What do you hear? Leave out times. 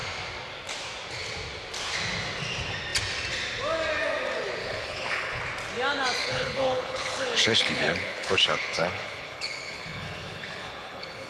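Badminton hall sound: sharp racket-on-shuttlecock hits and footfalls from several courts, with short sneaker squeaks on the court floor, all echoing in the big hall.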